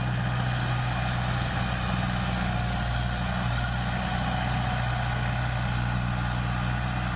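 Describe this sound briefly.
Komatsu D20A crawler bulldozer's diesel engine running steadily as the dozer pushes soil.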